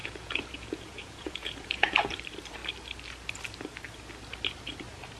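A person chewing a mouthful of cooked cabbage close to the microphone, with small wet mouth clicks and a denser run of crackly chewing about two seconds in.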